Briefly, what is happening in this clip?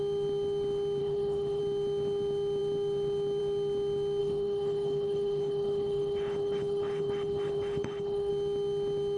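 Steady drone of a Piper Lance's engine and propeller heard through the cockpit intercom, an unchanging hum-like tone.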